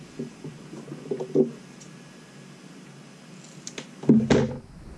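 Light clicks and taps of scissors and small parts being handled on a hard desktop, then a sharp snip about four seconds in and a louder half-second clatter, as steel scissors trim a silicone thermal pad and are put down on the desk.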